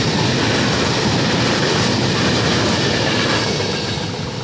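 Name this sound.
freight train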